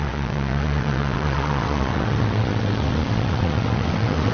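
A motor engine running steadily with a low, even hum that grows gradually louder.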